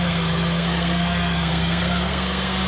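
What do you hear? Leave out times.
Engine of a heavy logging machine running steadily.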